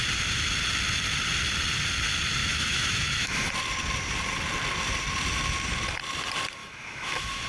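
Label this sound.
car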